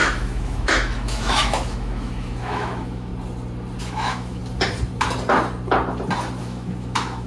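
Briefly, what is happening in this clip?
A metal spoon stirring thick sweet pongal in a Hawkins pressure cooker pot, clinking and scraping against the pot's sides over and over.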